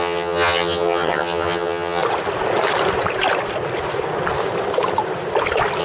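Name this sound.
kayak paddle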